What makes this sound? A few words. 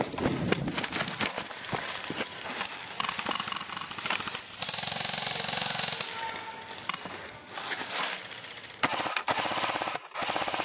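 airsoft gun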